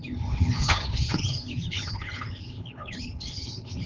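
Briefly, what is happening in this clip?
Young francolins (teetar) chirping in a bamboo cage: many short, high chirps and quick glides.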